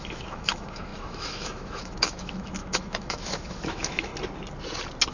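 Close-miked chewing of crispy fried chicken: scattered small crunches and wet mouth clicks over a low steady background.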